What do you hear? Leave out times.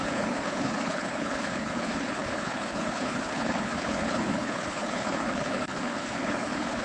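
Steady mechanical hum with no breaks or changes.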